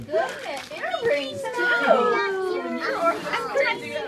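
Several adults and young children talking and exclaiming over each other with no clear words; around the middle one voice holds a long, slowly falling note.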